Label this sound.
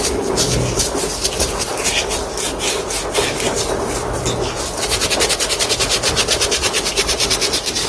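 scouring pad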